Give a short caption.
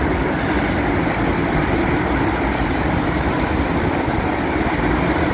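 Steady rumble and hum of a Kyiv Metro 81-717/714 series train at the platform, with no sharp sounds.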